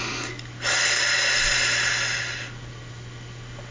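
A woman taking one long, audible breath through the nose or mouth, an airy hiss lasting about two seconds that starts about a second in.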